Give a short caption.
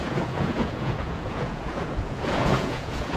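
Strong wind buffeting the microphone in irregular gusts, with a heavy low rumble, over the wash of waves against a seawall.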